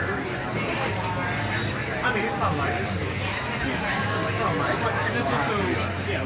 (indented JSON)
{
  "title": "E Liberty St, Ann Arbor, MI, USA - Avalon, 11:30 am Saturday morning",
  "date": "2018-03-31 11:30:00",
  "latitude": "42.28",
  "longitude": "-83.75",
  "altitude": "257",
  "timezone": "America/Detroit"
}